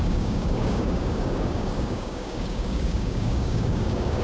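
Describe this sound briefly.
Steady low rumble with the hiss of heavy rain over it: rain falling around a motorway bridge, with traffic on the bridge rumbling overhead.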